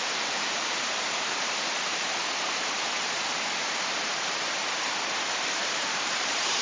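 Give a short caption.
Steady rush of a waterfall and cascading creek running high after several inches of rain.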